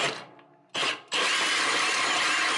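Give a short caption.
Milwaukee M18 Hole Hawg right-angle drill driving a 4-1/4-inch hole saw into a wooden wall stud, cutting unguided.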